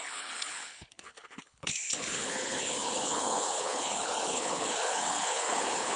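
Hand-held gas torch flame burning with a steady hiss while it heats the seams of a brass radiator tank for soft soldering. The sound drops out briefly about half a second in, then comes back just as steady.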